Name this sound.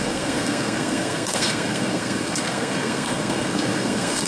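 plastic handling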